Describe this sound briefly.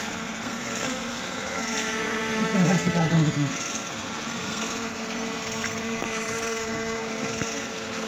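Honey bees buzzing around open honeycomb: a steady, continuous hum.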